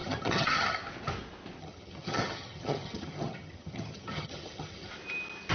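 Irregular knocks, scrapes and creaks of a fuel tank being pushed up into place under the truck on a jack, with a brief squeak near the end.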